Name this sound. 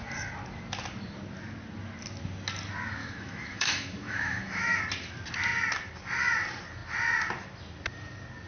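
bird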